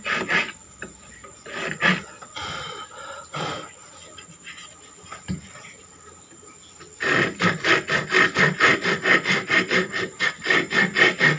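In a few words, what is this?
hand file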